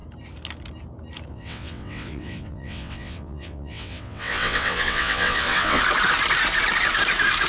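Small RC rock bouncer driven by twin Mofo RC Big Block electric motors, crawling over loose beach pebbles: scattered clicks of stones at first, then about halfway in a much louder motor whine mixed with the crunch and clatter of pebbles under the tyres as it drives harder.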